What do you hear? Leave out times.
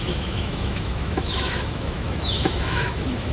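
Knife slicing a tomato on a wooden cutting board.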